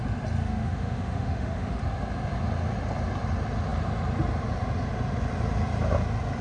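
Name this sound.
jeep engine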